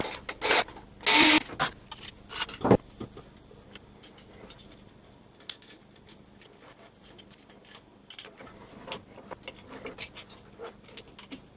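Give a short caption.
Hands dismantling a small camera gimbal: scattered clicks and taps of small screws, tools and plastic parts.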